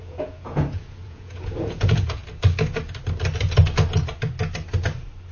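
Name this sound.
keyboard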